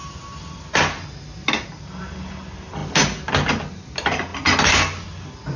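Steel parts of a downhole running tool knocking and clanking as they are handled, with the tool body clamped in a pipe vise. A few sharp metal knocks come in the first half, and a quicker run of them comes in the second.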